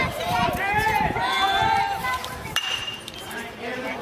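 Voices shouting, then a bat striking a baseball about three-quarters of the way through: one sharp crack with a short ringing ping.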